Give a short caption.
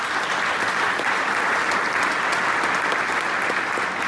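Theatre audience applauding.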